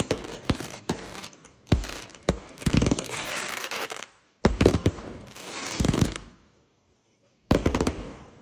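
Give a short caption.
Ghost 200-shot consumer fireworks cake firing: rapid volleys of launches and aerial bursts, some running into longer noisy stretches.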